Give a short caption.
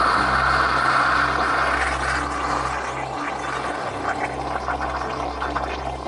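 Stovetop moka pot on a small gas stove.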